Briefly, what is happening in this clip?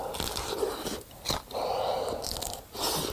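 A person chewing grilled freshwater eel close to the microphone: wet mouth noises and lip smacks.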